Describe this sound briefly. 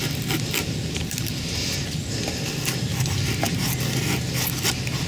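Knife blade shaving thin curls down a wooden stick to make a feather stick: repeated short scraping strokes.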